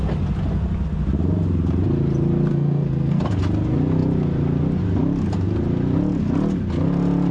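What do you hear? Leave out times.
An engine running steadily.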